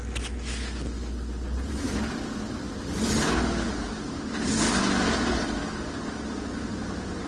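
Ford 5.4L Triton V8 idling, blipped twice, about two and a half seconds in and again, a little louder, about four and a half seconds in, heard from inside the cab. It is the engine whose knock and low warm oil pressure the owner is trying to diagnose, asking whether it is rod knock or something else.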